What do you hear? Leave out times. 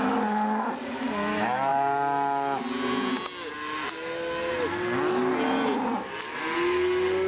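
A herd of cattle, cows and calves, mooing continuously, with many calls overlapping one another and hardly a pause between them.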